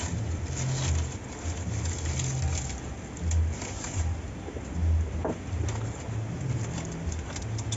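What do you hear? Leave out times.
Palm fronds rustling as they are handled and fitted by hand onto a shelter's pole frame.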